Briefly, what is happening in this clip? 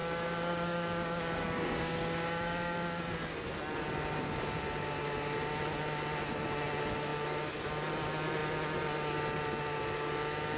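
A kid kart's small engine heard from on board at racing speed, its pitch climbing along the straights and dropping back into the corners several times, over steady wind and road noise.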